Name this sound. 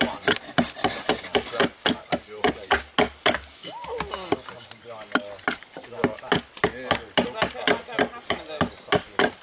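knife on wood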